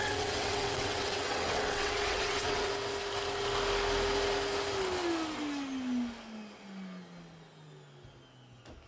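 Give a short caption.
Sander thicknesser (drum sander) motor starting up.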